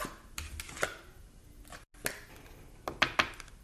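Tarot cards being handled and laid down on a wooden tabletop: a few sharp, light taps and clicks, several close together near the end.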